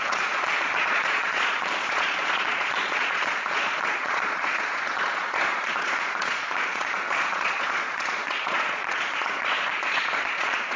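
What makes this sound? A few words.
applause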